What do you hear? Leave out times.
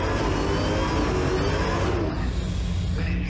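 Modern Hemi V8 drag cars at the strip.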